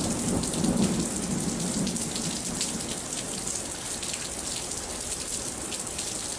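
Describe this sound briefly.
Steady rain falling.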